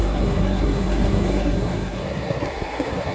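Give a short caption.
Electric passenger train humming close by, a steady drone with a low rumble.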